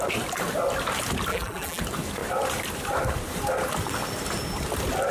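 Golden retriever puppies giving short play barks and yips about twice a second as they tussle, over splashing water in a plastic paddling pool.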